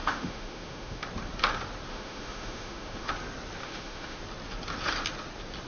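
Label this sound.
plastic wrap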